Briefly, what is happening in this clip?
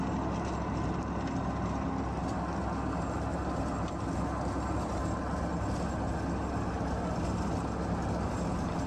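Farmtrac 6065 tractor's diesel engine running under load while its PTO-driven rotary tiller churns through the soil, a loud, steady machine noise.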